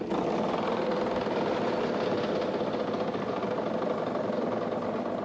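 Game-show prize wheel spinning, its pegs clicking rapidly and steadily against the pointer, easing slightly near the end.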